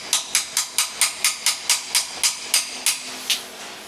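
Hammer blows on a cold chisel driven against a metal ring on a car stub axle held in a vise, a quick, even run of sharp ringing metal strikes, about four to five a second, slowing toward the end. The chisel is splitting the ring at a hacksaw cut so that it comes off the shaft.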